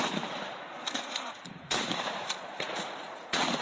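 Gunshots: three loud shots roughly a second and a half to two seconds apart, each followed by a noisy tail, with several fainter cracks in between.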